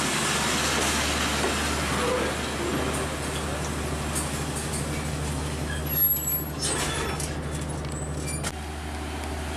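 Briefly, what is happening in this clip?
Passenger coaches of a diesel intercity train rolling past close by: a steady low rumble and rattle of the cars on the rails.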